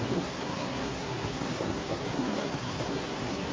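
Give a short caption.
Muddy floodwater rushing steadily down a small waterfall and through an eroded gully, loud and unbroken.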